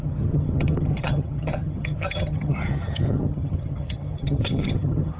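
Steel rigging hardware clinking and clanking as hooks, snatch blocks and wire rope winch lines are handled and hung from a rotator tow truck's boom. Irregular sharp metallic knocks run over a steady low rumble.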